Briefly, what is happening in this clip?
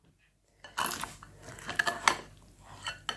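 Spatula scraping and tapping against a glass baking dish while scooping out a soft, cheesy vegetable bake: a few faint scrapes and clicks in two short clusters.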